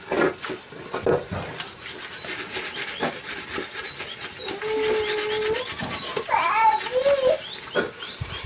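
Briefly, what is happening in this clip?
Metal cooking pots being handled and scrubbed with steel wool in soapy water.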